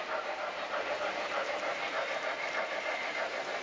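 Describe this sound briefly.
3-rail O-scale model freight train rolling past, its wheels clicking in a quick, even rhythm over the track joints, over a steady hum.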